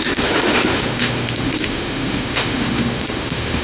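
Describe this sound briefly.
Small metal roller chain clinking and ticking in irregular light clicks as it is fed by hand around the timing sprockets of an aluminium and steel model inline four-cylinder engine.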